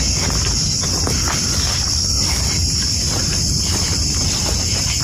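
Steady, faint chorus of crickets chirring, with a few soft clicks and taps.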